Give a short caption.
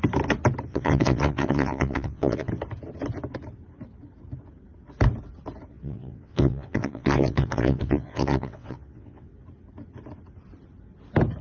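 Quick flurries of light tapping and clicking knocks, like fast typing.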